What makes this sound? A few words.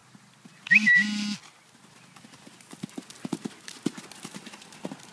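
horse hooves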